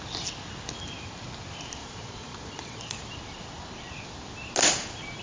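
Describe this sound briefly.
Sharp clicks from the Tomb Guard sentinels' ceremonial heel and rifle drill on the stone plaza. A few light clicks come first.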